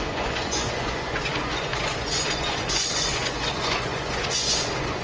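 Motor-driven sheet-metal rolling machine running steadily, with a constant low hum and its chain-driven gears and rollers rattling as a steel sheet feeds between the roller dies. A couple of sharper metallic clanks come about half a second in and again near the end.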